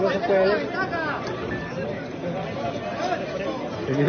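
Crowd chatter: several men's voices talking over one another, busiest in the first second and a half.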